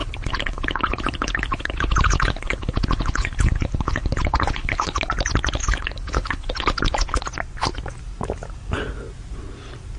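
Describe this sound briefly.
Close-miked wet mouth sounds of someone sipping water from a plastic bottle: sips, swallows and scattered wet clicks.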